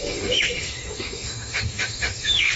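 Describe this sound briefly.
Bird calls.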